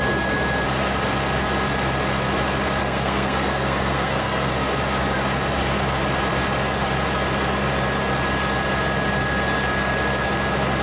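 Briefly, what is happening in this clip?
Cabin noise of a Eurocopter AS350B Ecureuil helicopter in flight: the steady drone of the rotor and its Turbomeca Arriel turboshaft engine, with a steady high whine over it.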